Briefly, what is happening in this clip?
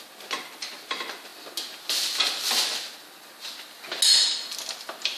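Clicks, knocks and rattles of a tripod stand being adjusted with a mannequin head on it.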